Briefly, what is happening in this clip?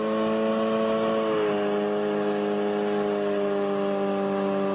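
Tofaş sedan's engine held at high revs in a long burnout, spinning its rear tyres on the tarmac.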